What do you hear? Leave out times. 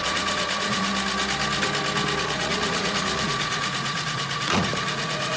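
Vintage car engine idling with a fast, even beat.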